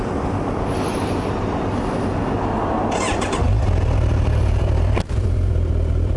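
Kawasaki Ninja 1000SX's inline-four engine starting about three seconds in, then running at a steady idle.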